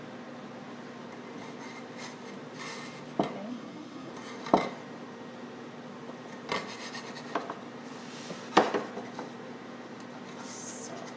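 A metal bench scraper and sugar cookie dough being handled on a floured wooden work table: scraping and rubbing broken by about five sharp knocks at uneven intervals, the loudest about eight and a half seconds in.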